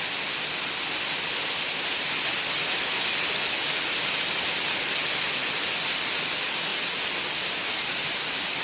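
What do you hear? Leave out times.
Heavy rain falling steadily: the dense, even hiss of a tropical downpour on trees and standing water, with runoff pouring off a roof edge.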